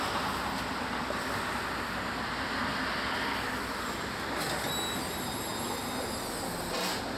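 Articulated city bus heard from inside: steady engine and road noise through the cabin, with one short, loud hiss-like burst about six and a half seconds in.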